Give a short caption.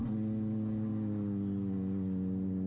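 A Legend race car's Yamaha four-cylinder motorcycle engine, heard loud from inside the cockpit.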